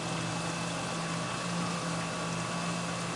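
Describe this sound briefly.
Steady low machine hum over a constant background hiss, even throughout.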